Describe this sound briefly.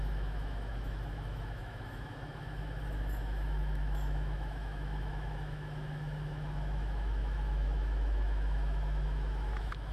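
Diesel passenger trains standing at a station platform with their engines idling.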